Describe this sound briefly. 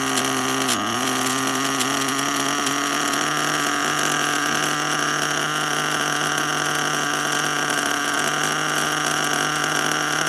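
HPI Savage 4.1 nitro monster truck's 4.1 cc glow engine running.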